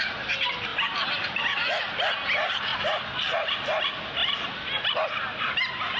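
A small dog yapping over and over in a steady rhythm, about two or three high yaps a second, easing off near the end.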